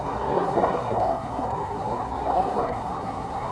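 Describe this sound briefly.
Small waves lapping and washing at the shoreline, swelling a few times, over a faint steady low hum.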